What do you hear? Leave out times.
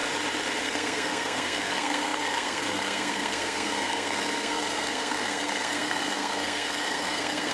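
Small CNC mill cutting a circle into metal plate with an end mill: the spindle runs steadily while the cutter works through the metal. Faint low tones rise and fall in pitch as the machine's axes trace the circle.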